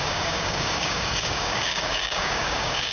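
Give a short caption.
Red squirrel gnawing a walnut shell with its teeth: faint, irregular sharp clicks and short rasping scrapes.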